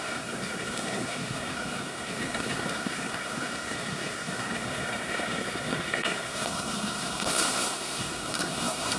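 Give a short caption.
Near-quiet rural outdoor ambience with scattered sharp snaps and rustles as wild greens are plucked by hand from the undergrowth. Chickens cluck faintly now and then.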